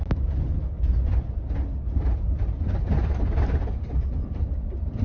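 Cabin of a moving coach bus: steady low engine and road rumble with frequent light rattles from the bus's fittings.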